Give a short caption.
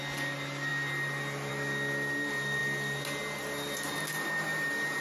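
Sanitaire upright vacuum cleaner running on carpet: a steady high motor whine over a rushing hum, the lower hum shifting up and down in pitch.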